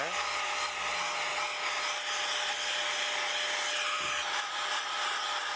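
Jupiter JP-6000 cordless air gun running on its second, highest setting: a steady rush of air with a faint steady motor whine, blowing through its brush nozzle into the pleats of a car air filter.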